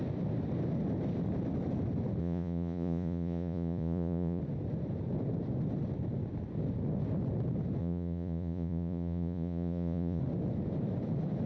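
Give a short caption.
Hurricane-force wind blasting across the microphone: a loud, steady low rumble of buffeting with no let-up.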